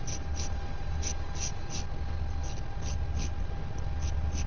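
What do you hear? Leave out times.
Straight razor scraping hair off a wet scalp in short strokes.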